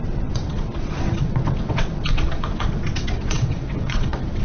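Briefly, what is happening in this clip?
Typing on a computer keyboard.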